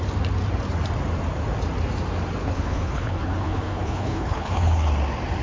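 Road traffic: a steady low rumble of passing vehicles, swelling briefly about four and a half seconds in.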